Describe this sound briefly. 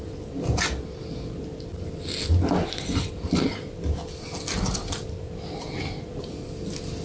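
Kitchen knife filleting a raw sole on a wooden cutting board: scattered scraping and tapping of the blade against the wood and the fish.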